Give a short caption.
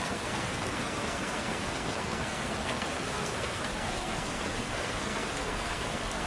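Steady gentle rain falling, an even patter of many drops at a constant level.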